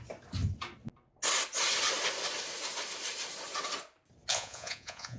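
A burst of compressed air, a loud steady hiss lasting about two and a half seconds, blowing built-up dust out of a mini tabletop bandsaw's housing. Lighter knocks of handling come before it, and a single sharp click follows.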